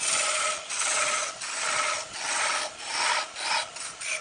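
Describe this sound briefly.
Wood lathe running with a steady hum while a turning tool scrapes and cuts the spinning wood in short, uneven strokes.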